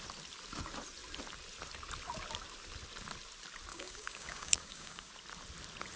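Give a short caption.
Shallow creek water running and trickling, with many light irregular ticks and a few sharper clicks scattered through it.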